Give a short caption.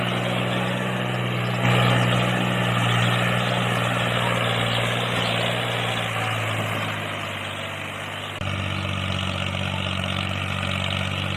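A tractor engine running steadily at low revs.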